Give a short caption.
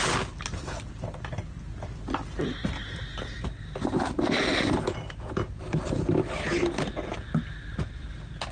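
Rustling, crinkling and handling noise close to the microphone, with scattered clicks and knocks, as someone moves about in the dark.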